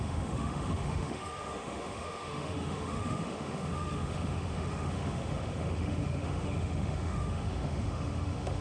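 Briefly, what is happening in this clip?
Heavy diesel engines of dump trucks and bulldozers running in a steady low drone.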